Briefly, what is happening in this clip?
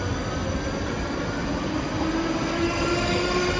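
South Western Railway Class 458 electric multiple unit running along the platform, with a steady rail rumble under a whine from its electric traction motors that rises slowly in pitch as the train picks up speed.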